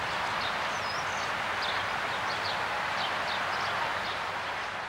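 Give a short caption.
Outdoor ambience of small birds chirping: many short, high chirps over a steady hiss.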